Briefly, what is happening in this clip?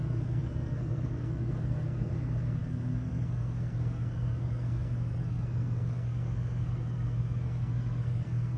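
Steady cabin noise inside a Korean Air jet airliner on approach: a constant low drone from the engines under an even hiss of airflow.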